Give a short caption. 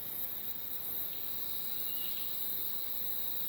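Rainforest insect chorus: a high pulsing buzz over steady shrill tones.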